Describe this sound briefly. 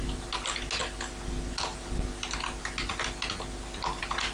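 Computer keyboard being typed on: faint, irregular key clicks in short runs.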